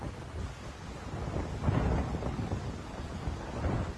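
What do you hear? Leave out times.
Car driving through floodwater covering the road.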